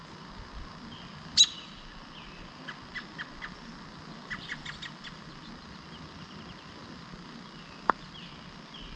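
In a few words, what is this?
golf putter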